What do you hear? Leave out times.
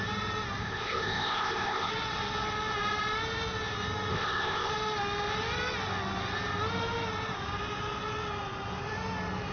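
iFlight Archer X5 FPV quadcopter's motors and propellers buzzing in flight, the pitch wavering up and down constantly with throttle changes.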